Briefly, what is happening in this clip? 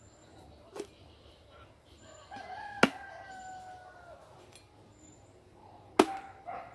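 Machete chopping into a coconut.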